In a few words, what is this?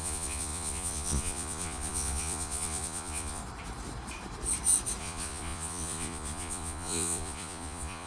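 fur rubbing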